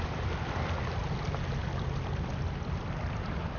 龍門漁港, Huxi Township - At the beach
At the beach, Sound of the waves
Zoom H2n MS +XY